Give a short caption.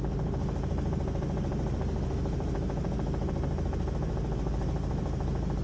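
Helicopter in flight: steady rotor and turbine noise with a constant hum, holding an even level throughout.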